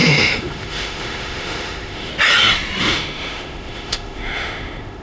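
Men's breathing as they lie in bed: a few short, noisy breaths or exhales, the loudest about two and a half seconds in. A single sharp click comes about four seconds in.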